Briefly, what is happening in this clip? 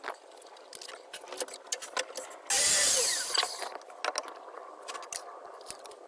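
Short pieces of wood being cut and handled.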